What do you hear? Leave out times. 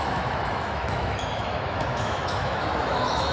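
Basketball game sound in a gym: a basketball bouncing on the court over a steady wash of background noise from the players and spectators in the large hall.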